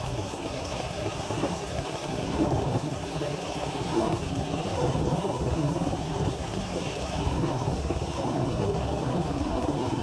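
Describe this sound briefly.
Helicopter hovering overhead, its rotor beat and engine noise loud and steady.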